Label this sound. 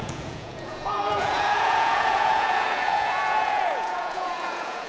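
basketball dribbling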